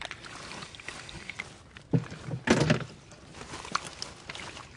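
Hands rummaging through wet grass stems and mud in shallow water, making a steady rustling, squelching noise. There are short clicks throughout and a couple of louder moments about two and three seconds in.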